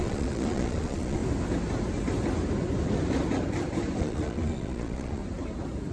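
Electric commuter trains, including a Chinese-built CNR unit, passing close by a station platform at speed: a loud, steady rumble of steel wheels on rails, with a few rail-joint clicks about halfway through.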